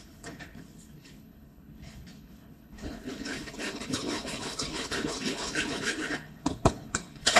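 Wire whisk stirring dry flour and salt in a stoneware mixing bowl: a fast, continuous scratching that starts about three seconds in and runs for a few seconds. Near the end come a few sharp knocks, the loudest sounds.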